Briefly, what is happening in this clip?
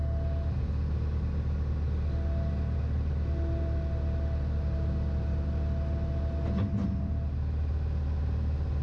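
Cat 304E2 mini excavator's diesel engine running steadily as the digging arm is worked, heard from inside the cab, with occasional knocks from the bucket in stony ground.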